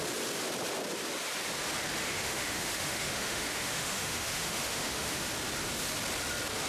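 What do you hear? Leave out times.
Hurricane-force wind and heavy rain making a loud, steady rush of noise, with wind buffeting the microphone.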